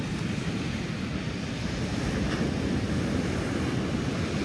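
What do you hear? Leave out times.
Wind blowing across the microphone, a steady low rumble, with ocean surf washing on a sandy beach behind it.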